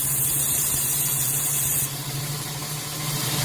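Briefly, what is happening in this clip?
Homemade cordless mini belt sander's small DC motor running steadily with its abrasive belt turning.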